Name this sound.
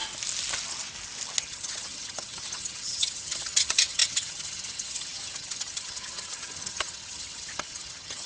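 frying food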